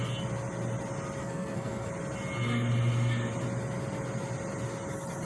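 Small DIY CNC router's spindle running while an end mill cuts a pocket in an aluminium block: a steady whine over dense cutting noise, with a deeper hum that swells for about a second around two and a half seconds in.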